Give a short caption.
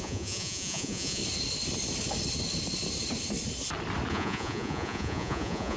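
A passenger train running along the track, heard from beside a carriage: the continuous noise of wheels on rails and rushing air, with rail clatter.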